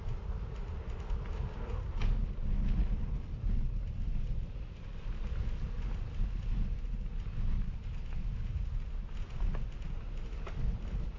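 Wind buffeting the microphone as a mountain bike rolls along a dirt trail, a constant low rumble with a few sharp clicks and rattles from the bike.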